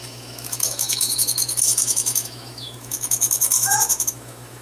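An emery board rasping faintly across the tip of a plastic press-on nail in quick back-and-forth strokes, in two short bursts, about a second in and again around three seconds in. The filing smooths off the small mark left at the nail's tip.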